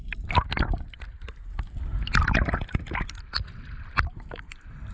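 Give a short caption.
Underwater sound picked up by an action camera in its housing: water gurgling and sloshing over a low rumble.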